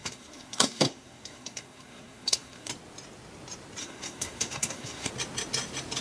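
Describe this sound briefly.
Irregular small metal clicks and clinks as nuts are fitted and tightened on the housing of a variable-geometry turbocharger.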